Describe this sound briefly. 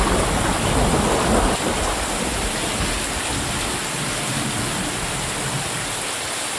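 Steady heavy rain with thunder.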